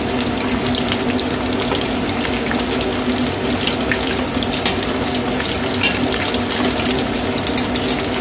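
Chicken pakodas in a besan and cornflour batter deep-frying in hot oil: a steady sizzle with frequent small crackles and pops as they crisp.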